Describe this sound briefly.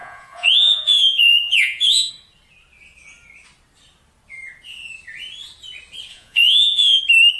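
Female oriental magpie-robin (kacer poci) calling to lure a male.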